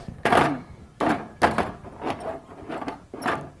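Toy wrestling figures being knocked about on a toy wrestling ring: a string of irregular knocks and thumps, about six in four seconds.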